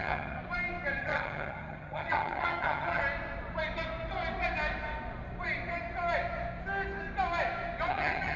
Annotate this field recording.
Student activism, Walking through the site in protest, People and students occupied the Executive Yuan